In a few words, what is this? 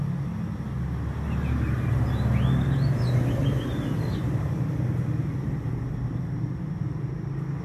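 engine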